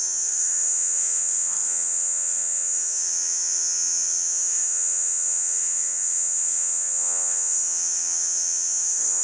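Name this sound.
insects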